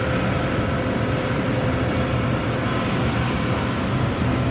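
Steady hum of open refrigerated supermarket display cases, a low drone with a thin steady tone running through it.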